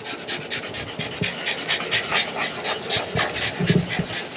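French bulldog panting rapidly, short quick breaths at about five a second.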